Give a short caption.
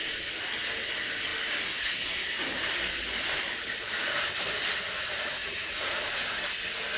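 Two battery-powered Plarail toy trains running on plastic track: a steady high whir of their small motors and wheels.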